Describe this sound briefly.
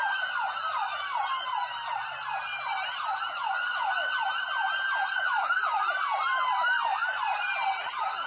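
Two police car sirens sounding together.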